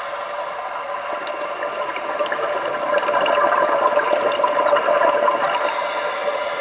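Underwater sound of a scuba diver's exhaled bubbles from the regulator, swelling about three seconds in and easing near the end, over a steady hum.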